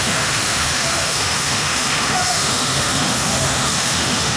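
AMX A-11 Ghibli's Rolls-Royce Spey turbofan running as the jet taxis: a steady rush of jet noise with a thin, high, steady whine over it.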